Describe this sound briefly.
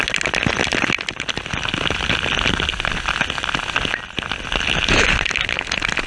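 Rain falling on open water, a dense crackle of drops hitting the surface.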